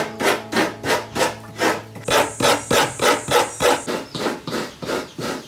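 A half coconut scraped by hand against a coconut grater, shredding its white meat in even strokes of about four a second; the scraping stops about five seconds in.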